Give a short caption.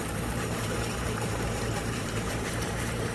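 Water pouring from a hose into a swimming pool, a steady splashing rush over a low steady hum.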